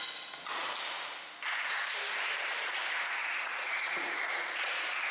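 Crowd in a hall cheering and applauding: shouts at first, then steady, dense clapping from about two seconds in.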